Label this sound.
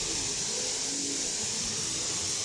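spray gun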